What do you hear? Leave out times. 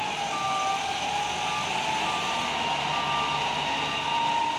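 Container reach stacker running as it lifts a container.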